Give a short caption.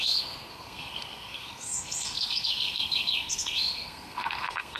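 Birds calling: scattered short chirps and trills.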